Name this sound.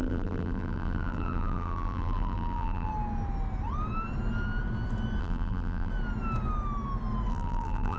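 siren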